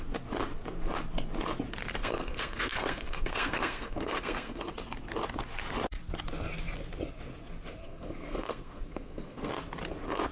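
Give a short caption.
Close-miked crunching and chewing of powdery frozen ice topped with matcha powder: a dense, irregular crackle of small crunches that keeps going with only brief breaks.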